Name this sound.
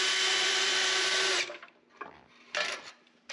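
cordless drill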